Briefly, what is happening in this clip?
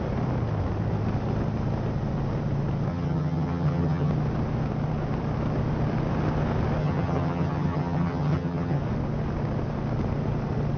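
Motorcycle engine running steadily at cruising speed, heard from a camera mounted low on the bike, with wind rushing over the microphone.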